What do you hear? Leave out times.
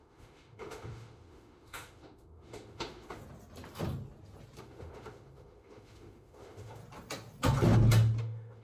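An apartment door being worked.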